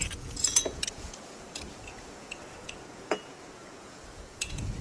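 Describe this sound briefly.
Glass jars clinking and knocking as they are lifted off a shelf and set down on a wooden table, with metal screw lids being handled and taken off: a string of separate sharp clinks and taps.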